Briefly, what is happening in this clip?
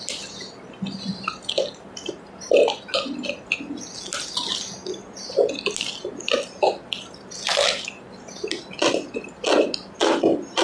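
Close-up chewing: wet, smacking mouth sounds of someone eating puri dipped in chickpea curry.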